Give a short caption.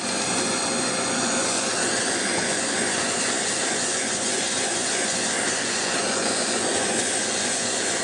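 Vacuum cleaner running steadily, its nozzle sucking dust out of the fins of a Pentium D CPU heatsink.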